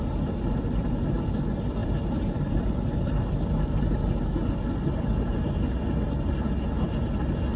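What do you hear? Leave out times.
Steady engine and tyre noise heard inside a moving car's cabin, a continuous low rumble with no sudden events.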